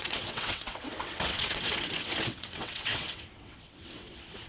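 Crinkling and rustling of a magazine being handled, with sharp crackles, dying away about three and a half seconds in.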